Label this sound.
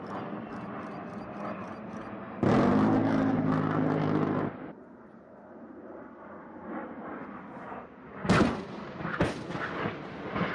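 jet cannon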